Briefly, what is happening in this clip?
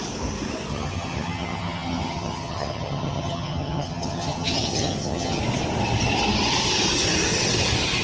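City street traffic: a steady rumble of passing cars.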